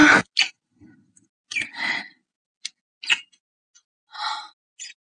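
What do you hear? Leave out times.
A person gasping and sighing.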